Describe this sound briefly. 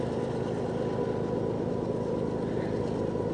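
Diesel freight locomotives, led by a GE ES44AC, running as the train approaches: a steady engine drone with a faint steady whine above it.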